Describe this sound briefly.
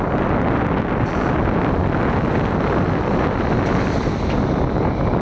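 Wind buffeting a front-seat rider's microphone over the rumble of a Bolliger & Mabillard giga coaster train's wheels running on the steel track through a curve.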